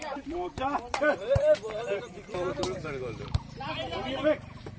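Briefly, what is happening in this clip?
Men's voices shouting and calling out during an outdoor volleyball game, with sharp smacks of hands striking the volleyball scattered throughout.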